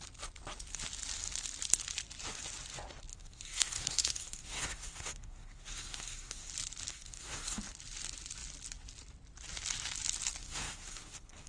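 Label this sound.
floam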